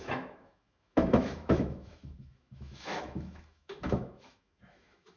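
A few hollow knocks and scraping from a plastic bucket of tile mortar being handled and scooped out. The loudest knocks come about a second in and again near the end.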